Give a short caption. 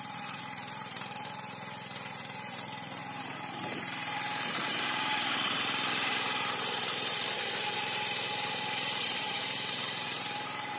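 Honda GX200 single-cylinder four-stroke petrol engine on a Shrachi 100H power weeder running steadily as the machine tills a furrow, getting louder and softer a few times.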